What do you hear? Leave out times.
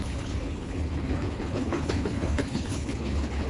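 Double-stack intermodal freight train's well cars rolling past: a steady low rumble with wheels clacking over rail joints, swelling and easing as the cars go by.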